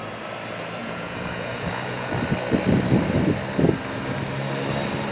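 Military helicopter running on the ground: a steady drone of turbine engine and rotor that grows a little louder after about four seconds. Several dull thumps come between about two and a half and four seconds in.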